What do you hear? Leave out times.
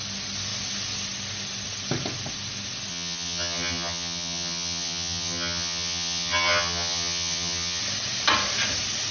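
Vegetables sizzling in hot oil in a nonstick wok, with a utensil scraping and clacking against the pan as they are stirred.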